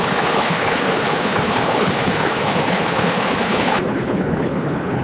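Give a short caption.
Shallow stream water rushing and splashing over rocks in a steady rush.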